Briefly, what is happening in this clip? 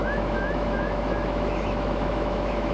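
A steady mechanical drone with a constant hum, unchanging throughout, like machinery or an engine running nearby.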